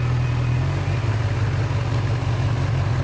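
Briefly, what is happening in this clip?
A vehicle engine running steadily while driving: a constant low drone, with a thin steady whine above it.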